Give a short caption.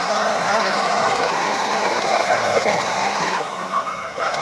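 Fire engine siren wailing.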